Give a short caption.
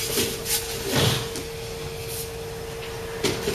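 An aikido partner being taken down onto a padded mat.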